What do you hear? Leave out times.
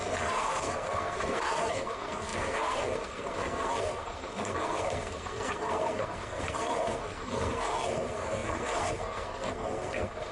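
Goat being milked by hand into a galvanized metal pail: jets of milk squirt into the pail again and again, in an uneven rhythm, with each pull of the teats.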